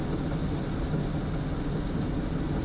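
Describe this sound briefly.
Claas combine harvester working, a steady loud mechanical drone.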